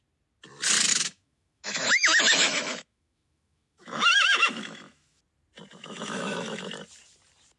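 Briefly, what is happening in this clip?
Horses neighing.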